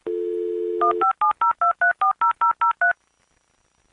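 Telephone dial tone, then a quick run of about eleven touch-tone (DTMF) beeps as a number is dialled, like the start of a dial-up modem call.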